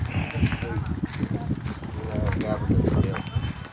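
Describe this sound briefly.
Footsteps and handling noise from someone walking with the phone, a run of uneven low thuds, with brief indistinct voices in the background.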